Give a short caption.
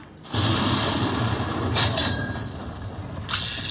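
Lightning Link slot machine game sounds.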